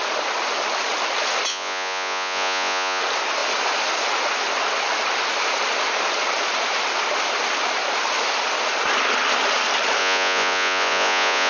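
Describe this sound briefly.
Water of a forest stream rushing over a small rocky cascade, a steady rush.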